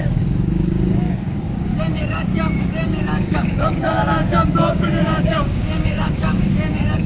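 Protesters' voices shouting from about one and a half seconds in, over a steady low rumble of a bus engine idling.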